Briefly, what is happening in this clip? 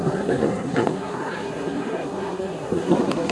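Steady drone of the radial piston engines of a formation of DC-3 transport planes passing overhead.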